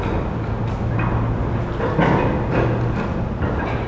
Sèvres, France - Barge pontoon
A pontoon makes big noises with the waves on the Seine river.